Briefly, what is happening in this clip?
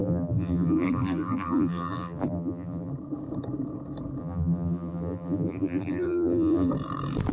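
Riding noise from a handlebar-mounted camera on a bumpy dirt forest track.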